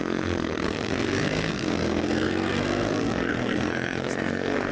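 Drag-racing motorcycles launching off the line and accelerating hard down the strip. The engine pitch climbs, drops sharply at an upshift about two seconds in, then climbs again.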